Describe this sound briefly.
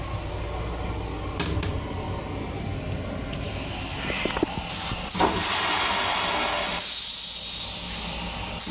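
LIRR M9 railcar toilet flushing.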